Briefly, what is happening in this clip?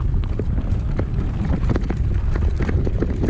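Wind buffeting an action camera's microphone over the steady rumble and rattle of a mountain bike running fast down a dirt singletrack, with several sharp knocks from bumps in the trail.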